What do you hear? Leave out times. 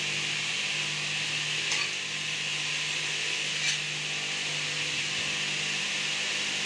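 An electric circular saw runs with a steady hum.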